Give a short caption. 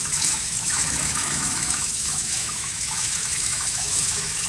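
Tap water running steadily into a sink, splashing over hands rinsing under the stream.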